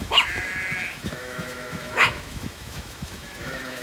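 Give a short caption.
Zwartbles sheep bleating repeatedly as the flock is driven along, some calls high-pitched and some deeper, overlapping in places.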